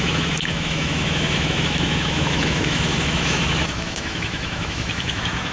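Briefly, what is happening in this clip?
Pot of chicken broth simmering over a wood fire.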